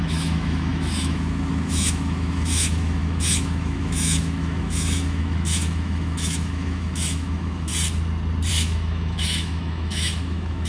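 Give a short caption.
Amazone Profihopper ride-on mower-collector's diesel engine running steadily as the machine picks up leaves.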